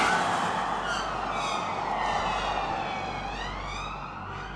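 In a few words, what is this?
police siren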